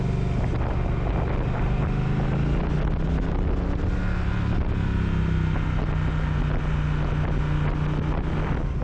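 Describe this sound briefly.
Triumph Speed Twin 1200's parallel-twin engine running under way, its pitch rising and falling as the rider accelerates and eases off. Wind noise on the microphone throughout.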